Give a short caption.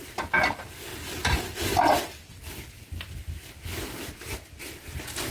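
Metal pots, bowls and a cup clinking and knocking as they are handled, over the faint crackle of a small wood fire.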